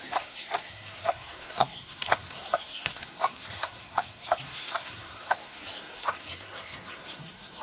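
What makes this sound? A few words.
hen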